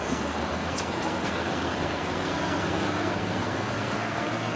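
Boat engine running steadily at slow speed, heard from aboard as a low drone, with water and light wind noise.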